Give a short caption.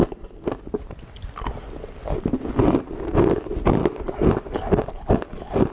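Frozen coloured ice cubes being bitten and chewed close to the microphone: a quick, continuous run of sharp, cracking crunches.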